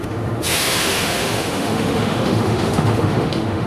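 Liquid curry poured onto a hot coconut-oil tempering of curry leaves and spices in a pan. It gives a sudden loud sizzle just over half a second in, which slowly dies down to a steady hiss.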